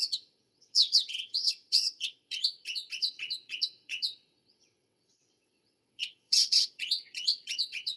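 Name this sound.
babbler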